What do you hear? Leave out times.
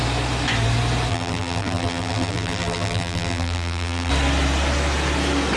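Diesel engine of a Kato HD450SE hydraulic excavator running steadily as the machine works, its low note shifting a few times.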